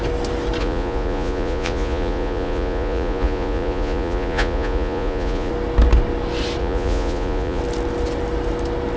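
Paper envelope and card being handled on a tabletop: a few light taps, a thump about two-thirds of the way in and a brief papery rustle, over a steady hum.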